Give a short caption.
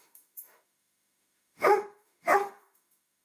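A dog barking at a moth, about eight single barks at uneven intervals. Between the last barks comes a quieter stretch of scuffling and scratching as it paws at the doormat.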